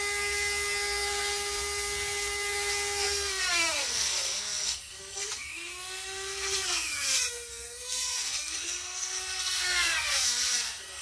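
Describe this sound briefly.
Corded handheld rotary tool cutting into the edge of a Corvette body panel. It runs free with a steady high whine.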